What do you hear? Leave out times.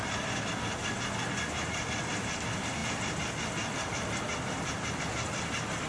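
Factory confectionery machine running loudly and steadily.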